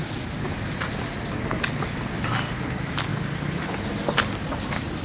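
An insect trilling: one continuous, rapidly pulsing high-pitched trill, over a low outdoor background rumble with a few faint knocks.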